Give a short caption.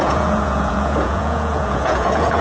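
Hydraulic rock breaker on an L&T-Komatsu PC200 excavator hammering its chisel into boulders. Runs of rapid blows on stone come and go.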